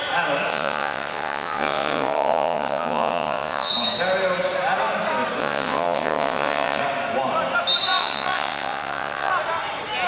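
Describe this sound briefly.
Echoing wrestling-tournament hall full of overlapping voices talking and calling out.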